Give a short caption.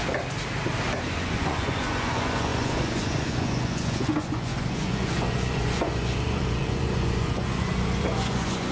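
An engine runs steadily under scattered knocks and scrapes of a curved knife and a scraper tool on a wooden chopping block as a pomfret is scaled and cut.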